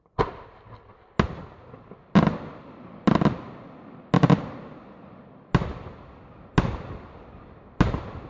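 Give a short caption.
Aerial firework shells bursting in the night sky.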